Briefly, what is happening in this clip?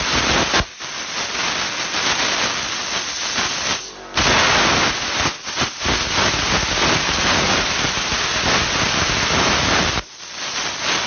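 CNC plasma cutting torch cutting steel sheet: a loud, steady hissing rush of the plasma arc.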